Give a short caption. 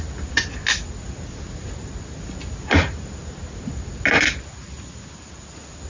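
Metal tweezers clicking against small plastic perler beads, picking them from a plastic bead tray and setting them on a clear plastic pegboard.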